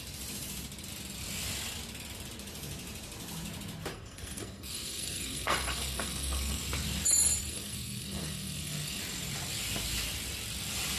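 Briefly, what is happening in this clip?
Bicycle rear hub's freewheel pawls clicking in a steady fine ratchet as the cranks are turned and the rear wheel spins on a workstand.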